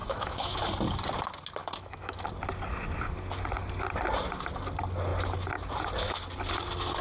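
Airsoft gunfire and BBs striking, heard as scattered sharp clicks and knocks at uneven spacing, over a low steady hum.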